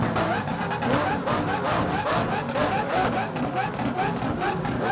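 Lamborghini Aventador SVJ's V12 revved hard in rapid repeated throttle blips, about three a second, each a quick rise and fall in pitch.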